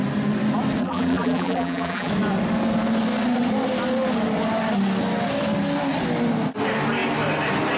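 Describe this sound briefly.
Several race car engines running hard as a pack of Classic Hot Rod saloons laps the circuit. The engines overlap, their pitch rising and falling with acceleration and lifting off.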